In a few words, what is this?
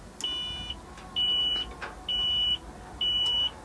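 warning buzzer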